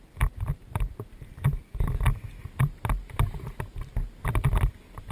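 Close handling noise: irregular knocks, thumps and rustles of gear being moved right beside a body-mounted camera, a few a second.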